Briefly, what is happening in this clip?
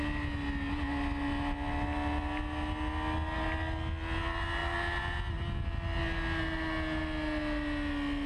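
2008 Yamaha R6's 599 cc inline-four engine running hard at speed, its pitch swelling and sagging slowly several times as the throttle is opened and eased through the corners, over a steady low rush.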